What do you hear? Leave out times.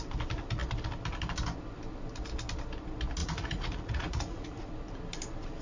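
Typing on a computer keyboard: irregular key clicks, some louder than others.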